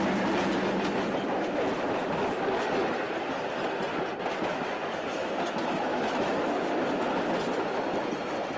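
Diesel-hauled passenger train passing close by. The locomotive's engine hum drops away at the start, and the carriages then roll past with a loud, steady rumble and clatter of wheels on rail.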